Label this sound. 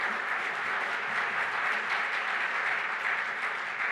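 applause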